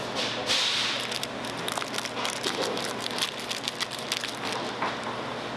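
Rapid crackling and light clicks from a plastic tray lining and a metal baking tray, as gloved hands handle a slab of set jelly sweets. Under it runs a steady hum of factory machinery.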